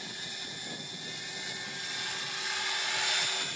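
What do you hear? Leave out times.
1:10 scale RC helicopter with a four-blade rotor head and a Kontronik electric motor, in flight: a steady rotor and motor whine.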